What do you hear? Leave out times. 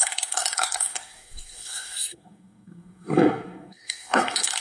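A butter-and-flour roux poured from a pan into a pot of potato broth, with liquid splashing and dripping sounds in several separate bursts.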